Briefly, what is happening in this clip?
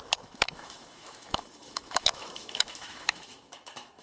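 Paintball markers firing.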